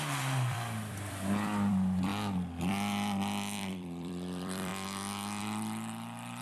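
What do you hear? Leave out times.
Peugeot 106 Rallye's 1.3-litre four-cylinder engine driven hard at racing speed, its revs climbing, holding and dropping again with gear changes and lifts.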